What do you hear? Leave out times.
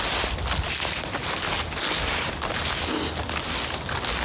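Footsteps walking through dry leaf litter, pine needles and twigs on a forest floor: an irregular run of crunching and rustling steps, with brush brushing past now and then.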